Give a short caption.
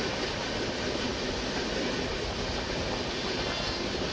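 Indian express train running at speed, heard from on board: a loud, steady noise of wheels on rails and the coach moving.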